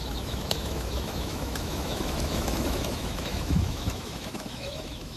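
A large flock of feral pigeons cooing, with some wing flaps, over a steady low rumble.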